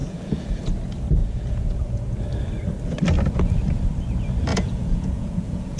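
A few sharp knocks over a steady low rumble, the loudest about a second in, typical of gear and the hull of a fishing boat being knocked about.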